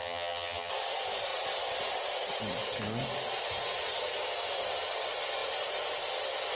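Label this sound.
hiss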